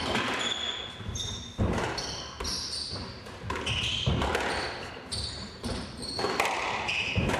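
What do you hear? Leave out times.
Squash rally: the ball cracks off rackets and thuds against the court walls again and again at an uneven pace, echoing in the court. Between the hits, court shoes squeak briefly on the hardwood floor.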